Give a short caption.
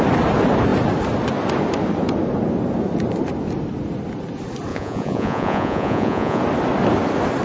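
Ocean surf washing onto a sandy beach, a steady rush of noise that swells and eases several times.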